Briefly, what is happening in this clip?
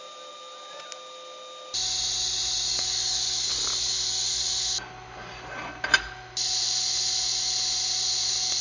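TIG welding arc on a stainless steel outside corner joint, burning with a steady hiss over a low hum.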